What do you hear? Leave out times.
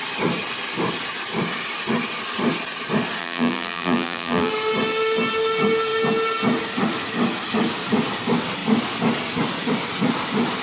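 Austerity 0-6-0 saddle tank steam locomotive pulling away.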